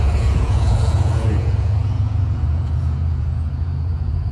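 A motor vehicle passing on the road: a wide rush of tyre and road noise that fades over the first two seconds as it moves away, over a steady low engine rumble.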